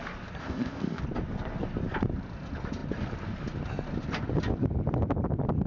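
Wind buffeting the microphone on an open boat at sea: a heavy, irregular low rumble that gets louder about five seconds in.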